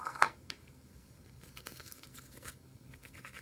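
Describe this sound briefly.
Eyeshadow being scraped out of a palette's pans with a small tool: light, scattered scratching and crumbling.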